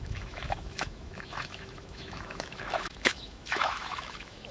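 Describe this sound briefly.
Hands and bare feet working wet mud and shallow muddy water: irregular squelching and sloshing, with a few sharp clicks scattered through.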